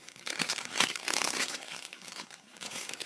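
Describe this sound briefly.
Plastic bag and candy wrappers crinkling as they are handled.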